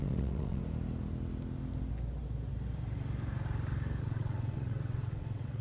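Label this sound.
motor vehicle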